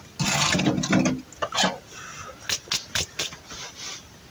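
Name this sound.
kindling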